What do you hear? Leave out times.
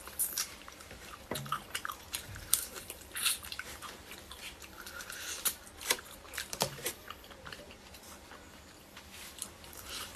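Close-up eating sounds of whole marinated shrimp: shells crunching and cracking between the teeth with wet chewing, in irregular crisp clicks throughout.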